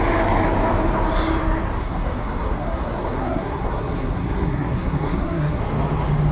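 Street traffic: engine noise from vehicles and motorbikes on the road, with a steady low engine hum that comes in about three and a half seconds in.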